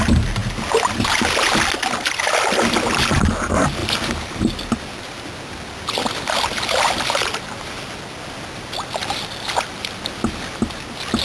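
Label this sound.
water splash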